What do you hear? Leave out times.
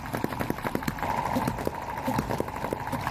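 A miniature brass spark-ignition model engine running with a rapid, uneven clatter.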